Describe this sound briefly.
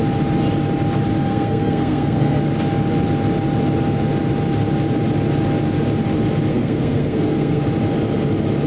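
Steady cabin noise inside a Boeing 777-300ER in flight: the drone of its GE90 engines and the rush of air past the fuselage, with a thin steady tone running through it.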